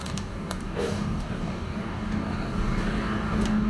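Steady rain noise with a low hum that grows louder about two seconds in, and a few crinkles of small plastic bags being squeezed to pour out sauce.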